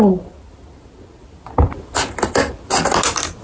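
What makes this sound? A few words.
scissors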